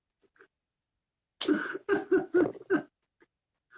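A man's short burst of laughter, several quick breathy pulses, opening with a harsh cough-like burst, which starts after about a second and a half of silence.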